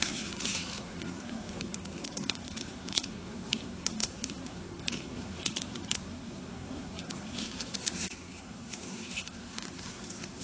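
Crisp deep-fried samosa-wrapper pastry crackling and crunching in scattered sharp little clicks as a cut patty is handled and pulled apart, over a steady low hum.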